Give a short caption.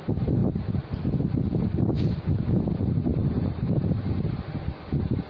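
Air buffeting the microphone.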